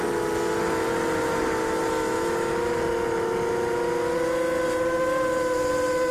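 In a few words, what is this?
drone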